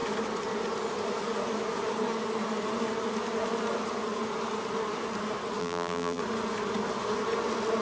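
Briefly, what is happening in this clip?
A colony of honey bees humming steadily in an opened hive.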